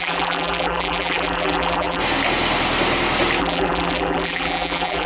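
Large sawmill band saw running steadily, with a sharp tick about once a second.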